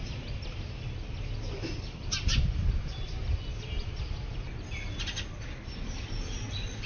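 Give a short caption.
House sparrows chirping in short, scattered calls over a steady low rumble of outdoor background noise.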